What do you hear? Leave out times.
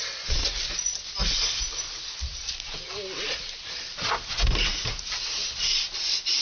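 Wrestlers scuffling on a wooden floor, with heavy thuds of bodies landing.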